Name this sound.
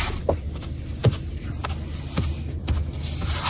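paper towel wiping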